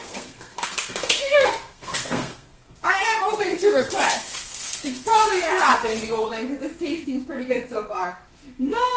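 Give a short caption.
Crackling and crinkling of a hockey card pack wrapper being torn open, along with handling of a cardboard card box: a run of short, sharp crackles.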